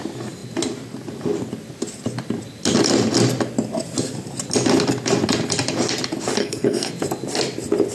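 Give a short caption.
Irregular clicks, knocks and scrapes of a square wooden blank being set between the points of a Parkside PDM 600 C3 bench wood lathe and clamped, with the motor not running.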